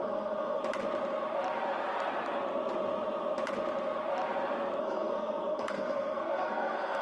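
Stadium crowd noise with a sustained group chant or cheer holding one note, which lifts briefly every couple of seconds. Three sharp cracks stand out: one about a second in, one past the middle and one near the end.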